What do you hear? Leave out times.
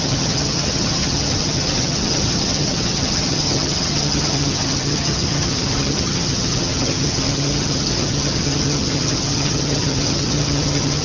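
Claas Matador Standard combine harvester running steadily under load while cutting and threshing triticale, heard from the open driver's platform. It is a continuous engine drone with a steady high hiss over it.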